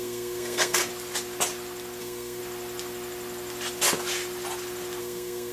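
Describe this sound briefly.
Steady electrical hum from an electric furnace with both resistance heating elements energized and glowing red-hot.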